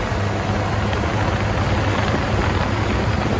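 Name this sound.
pickup truck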